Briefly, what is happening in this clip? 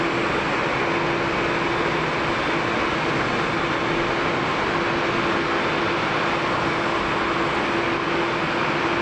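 Steady jet turbine whine and rushing hiss from a Boeing 787 standing near its gate, with a steady low hum and a thin high tone held throughout.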